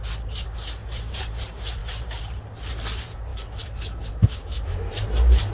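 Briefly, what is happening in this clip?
Long-handled broom sweeping dry orange-tree leaves over bare earth in quick, repeated brushing strokes.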